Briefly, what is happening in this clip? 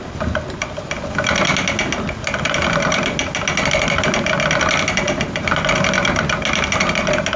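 Old wooden spinning wheel running as wool is spun.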